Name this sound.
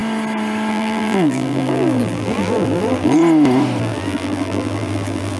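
truck engine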